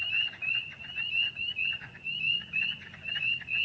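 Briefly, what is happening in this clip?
A chorus of frogs.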